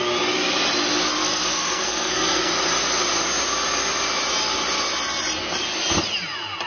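DeWalt compound miter saw started up and plunged through a piece of quarter round trim, running steadily for about six seconds, then released and winding down with a falling whine near the end.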